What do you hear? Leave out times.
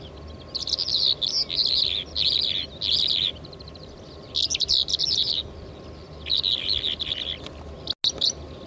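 A lark singing.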